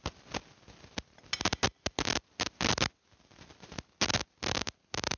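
Hard chalk being crunched between the teeth close to a clip-on microphone: a quick, irregular series of sharp, crackly crunches with short gaps between them.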